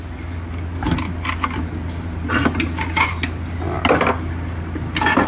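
Metal clinks, taps and scrapes of a steel pry bar working against an aluminium dog-box transmission case as the case halves are split apart. The knocks come singly, with the loudest about three and a half seconds in and a quick cluster near the end.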